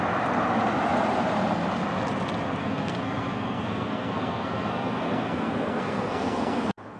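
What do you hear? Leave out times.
Road traffic noise from vehicles driving by.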